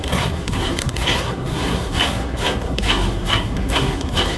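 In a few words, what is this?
shopping cart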